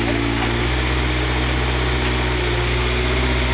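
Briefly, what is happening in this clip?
Excavator's diesel engine running steadily, an even low drone with no change in pitch.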